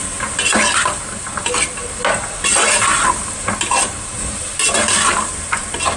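Boiled white chickpeas being stirred into a sizzling spice masala in a cooking pot: irregular scraping strokes of the stirring utensil, one or two a second, over a steady sizzle.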